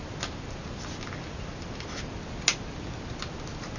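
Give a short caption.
A white paper pop-up card being folded and creased by hand: faint paper crinkles and a few sharp clicks of the folds.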